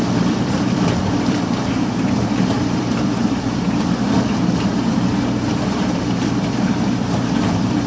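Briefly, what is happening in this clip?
Industrial textile shredder running steadily: a constant low mechanical drone as it chops old clothing.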